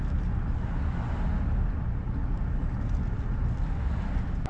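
Steady low rumble of road and wind noise in a slowly moving car, cut off sharply near the end.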